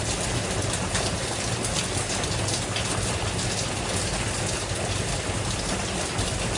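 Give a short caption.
Pouring rain: a steady hiss thick with fine drop ticks, with a steady low hum underneath.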